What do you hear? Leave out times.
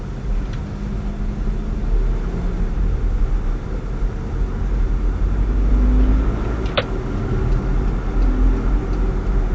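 Car driving, picked up inside the cabin by the mirror dash cam's microphone: a steady low road and engine rumble.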